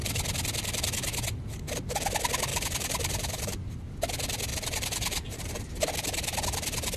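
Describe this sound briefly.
A hacksaw blade drawn back and forth by hand inside the throat of a wooden hand-plane body, rasping against the wood in repeated strokes with short pauses. It is trimming the sides of the wedge slot so the wedge seats properly.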